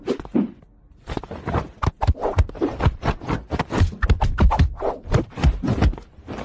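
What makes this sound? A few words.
scraping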